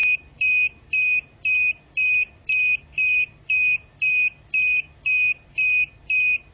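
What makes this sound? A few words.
buzzer alarm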